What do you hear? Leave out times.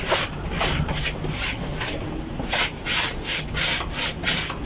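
Paintbrush strokes brushing white paint onto a door frame.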